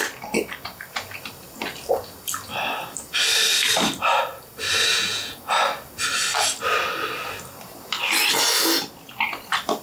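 Close-miked eating sounds: wet chewing with lip smacks and mouth clicks while eating fiery braised pig's trotters and spoonfuls of steamed egg. Twice, about a third of the way in and again near the end, comes a loud hissing breath about a second long, drawn through the mouth against the chilli heat.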